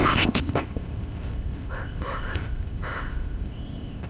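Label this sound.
rustling, bird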